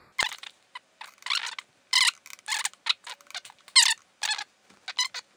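Pen scratching on a paper card as figures are written, in a run of short, uneven strokes with brief pauses between them.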